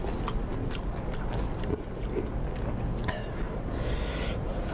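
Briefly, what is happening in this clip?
Close-miked eating: chewing and biting braised pork, with frequent short wet mouth clicks over a steady low rumble.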